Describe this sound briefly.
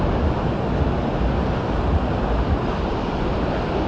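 Small waves breaking and washing up on a sandy shore, a steady surf wash that swells a little now and then, with wind on the microphone.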